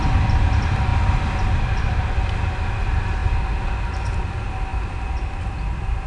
Friedhof Baumschulenweg, Berlin, Deutschland - cemetery ambience, trains
at the edge of cemetery Friedhof Baumschulenweg, Berlin, rather cold spring morning, trains passing by, city sounds in a distance, park ambience
(Sony PCM D50 DPA4060)
Berlin, Germany, 28 April 2019